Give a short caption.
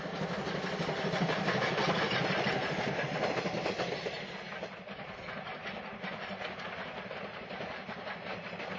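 Steam tank locomotive working a passenger train: exhaust chuffing and running noise.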